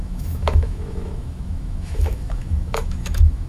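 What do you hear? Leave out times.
Typing on a computer keyboard: irregular keystrokes, a few landing with a dull thump.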